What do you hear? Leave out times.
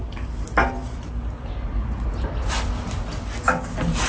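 Scattered light clicks, taps and brief rubbing of metal steering-column parts being handled and turned over on a workbench, over a steady low hum.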